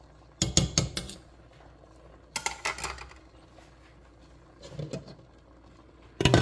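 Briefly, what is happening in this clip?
Metal spoon clinking and scraping against a stainless steel cooking pot while coconut-milk broth is stirred and ladled, in a dozen or so sharp irregular clinks.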